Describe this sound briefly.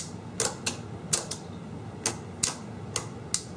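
1949 R.C. Allen Model 75 mechanical adding machine.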